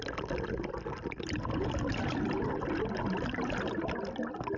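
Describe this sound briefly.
Scuba diver breathing through a regulator underwater.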